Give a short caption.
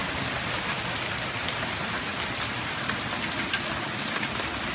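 Heavy rain pouring steadily: an even hiss, with scattered sharp taps of single drops.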